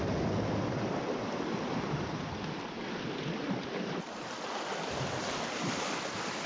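Sea waves washing and breaking over rocks, with wind buffeting the microphone as a low rumble that eases about halfway through.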